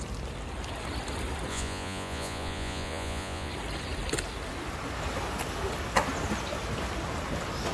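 Steady outdoor ambient noise, mostly a low rumble, with a few short clicks; the sharpest comes about five and a half seconds in.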